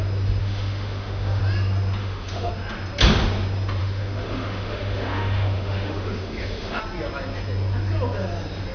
cologne, riehler str, rheinseilbahn
sonntäglicher betrieb an der kölner rheinseilbahn, stimmen, das einfahren der gondeln, türen- öffnen und schlagen, das piepen des kartenentwerters, der hochfrequentige motorenbetrieb.
soundmap nrw:
projekt :resonanzen - social ambiences/ listen to the people - in & outdoor
soundmap nrw: social ambiences, topographic field recordings